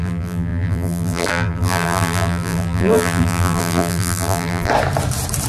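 Cardboard retail box and tissue paper being handled during unboxing. There is a sharp snap about one and a half seconds in, then paper crinkling, and another snap near the end.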